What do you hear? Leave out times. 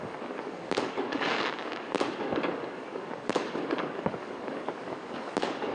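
Many fireworks and firecrackers going off at once: sharp bangs at irregular intervals over a continuous background of distant pops and crackle.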